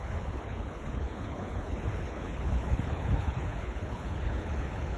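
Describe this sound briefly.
Wind buffeting the phone's microphone in uneven gusts over a steady hiss of surf breaking along the beach.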